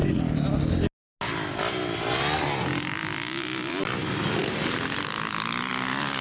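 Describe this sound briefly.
Several dirt bikes running on a motocross track, their engines revving up and down as they ride.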